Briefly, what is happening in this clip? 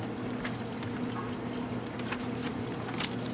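Steady electrical machine hum with a low, even tone, and a few short rustles of paper sheets being handled.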